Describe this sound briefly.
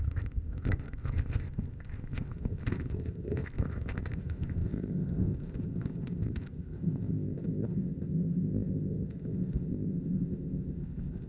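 Bicycle riding, with a steady low rumble of tyres and wind on the microphone.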